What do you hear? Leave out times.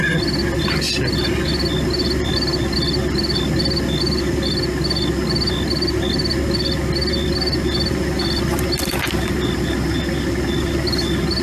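Insects chirping steadily, a high, evenly repeating pulse that goes on without a break, over a low steady rumble.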